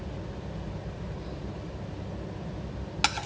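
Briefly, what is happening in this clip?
A metal spoon clinking against a stainless steel cooking pot and frying pan as shrimp are spooned onto rice: a few sharp single clinks spread apart.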